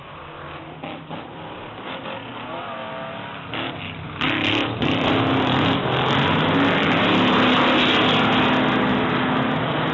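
A pack of short-course off-road race trucks racing together, many engines revving at once. The sound builds as the pack approaches and turns suddenly loud about four and a half seconds in as the trucks pass close by.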